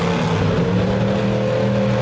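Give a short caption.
Several race cars' engines running hard together, their pitch rising and falling over and over as the cars accelerate and lift off around the track.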